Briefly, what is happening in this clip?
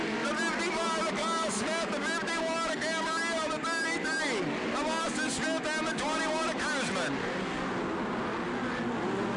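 Several midget race cars' engines running hard on a dirt oval, their pitch rising and falling over and over as the cars pass through the turns.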